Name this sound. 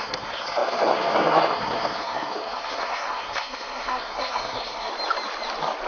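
water splashing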